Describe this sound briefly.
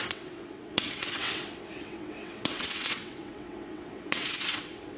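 Stick (arc) welding.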